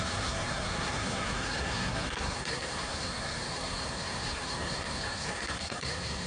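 Insects chirping steadily over a low rumble on the microphone, with a few sharp clicks about two and a half and six seconds in.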